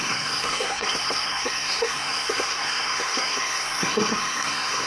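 Steady static hiss with a few faint clicks and taps scattered through it.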